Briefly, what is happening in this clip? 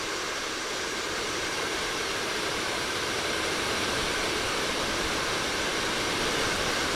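Salon hair dryer running, blowing a steady rush of air with a faint steady tone under it.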